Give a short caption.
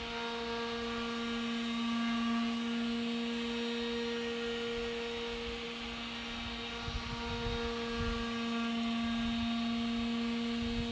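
A motor running steadily, one constant humming whine with overtones that swells and fades a little.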